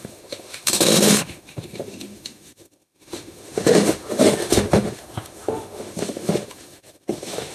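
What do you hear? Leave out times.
Cardboard delivery box being cut and torn open, with packing tape ripping and cardboard rustling in irregular bursts.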